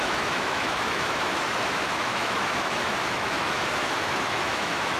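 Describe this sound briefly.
Mountain creek flowing, a steady even rush of water.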